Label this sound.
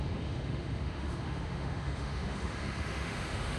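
road traffic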